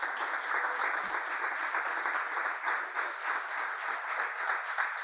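Audience applauding an award announcement: many hands clapping in a dense, steady patter.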